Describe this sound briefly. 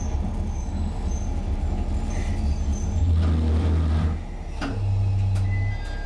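Nagara River Railway Nagara 305 diesel railcar heard from inside the cab, rumbling along the track and braking into a station.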